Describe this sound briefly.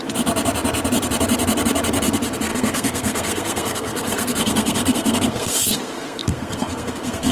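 Colourless blender pencil rubbing in steady strokes over coloured pencil on paper.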